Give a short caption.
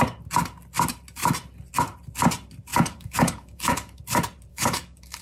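Kitchen knife slicing a Japanese long green onion (naganegi) on a wooden end-grain cutting board.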